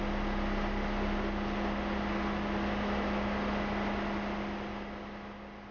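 A steady mechanical hum over a rushing noise, fading out over the last second and a half or so.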